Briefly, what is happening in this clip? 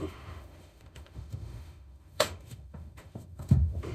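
A screwdriver working at a stuck screw in a gas boiler's sheet-metal burner panel, with scraping and irregular sharp clanks of metal on metal.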